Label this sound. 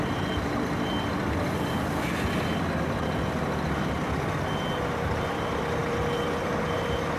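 coach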